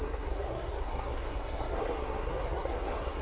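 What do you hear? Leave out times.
Helicopters hovering and lifting off, an Airbus H175 and a Sikorsky S-92 in the later part: loud steady rotor thrum with engine noise.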